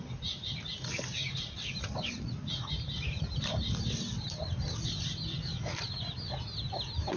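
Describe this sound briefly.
Loose potting mix of soil and carabao manure rustling and pattering as it is tipped by hand from a plastic basin into a pot and pressed in with the fingers.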